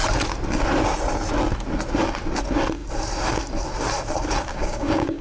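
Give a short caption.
Close-miked biting and chewing of frosty, snow-like ice: a dense, continuous run of crisp crunches and crackles as the ice is bitten off and ground between the teeth.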